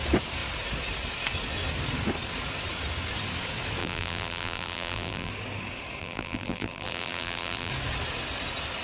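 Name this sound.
electric drill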